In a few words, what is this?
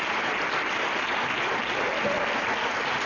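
audience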